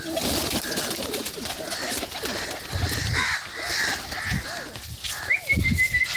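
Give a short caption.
Domestic pigeons at a loft, cooing with bursts of wing flapping, amid scattered clicks and rustling.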